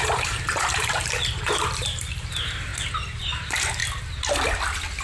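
Water splashing and sloshing in a shallow concrete fish tank as a hand stirs among thrashing Vietnamese snakehead fingerlings, with irregular small splashes and drips.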